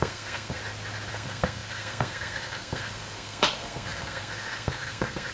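Wooden pencil writing on paper in capital letters: a run of faint, short scratching strokes, with one sharper tap about three and a half seconds in.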